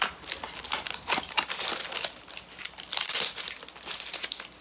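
Gift wrapping crinkling and tearing as a present is unwrapped by hand: a run of short rustles, the loudest about three seconds in.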